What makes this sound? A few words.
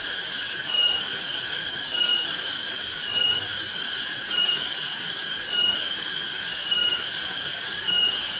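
cicada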